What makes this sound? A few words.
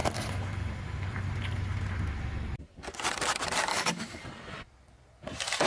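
car tyre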